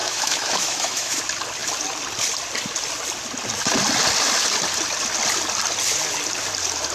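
Shallow stream running and trickling over rocks, with a loud splash about three and a half seconds in.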